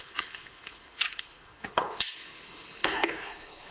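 Several sharp, irregular metallic knocks and clinks of hand tools against a motorcycle brake caliper held in a bench vice during the caliper strip-down. The loudest knocks come about two seconds in and again just after three seconds.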